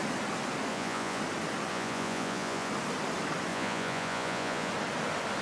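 Steady, even rush of running water in a cave where an underground stream comes back to the surface.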